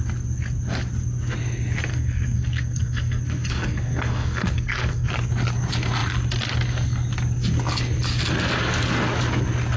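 Raccoons chewing dry pet-food kibble, a run of irregular crisp crunches and clicks, with a scratchier stretch about eight and a half seconds in.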